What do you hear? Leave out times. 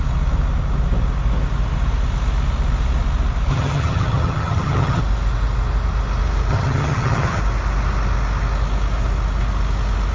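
Caterpillar hydraulic excavator's diesel engine running steadily: a deep, continuous drone with a fainter higher hum over it.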